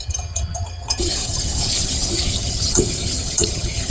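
Liquid poured from a bottle into a hot steel pan on a camp stove, sizzling steadily from about a second in, with three sharp clicks in the second half.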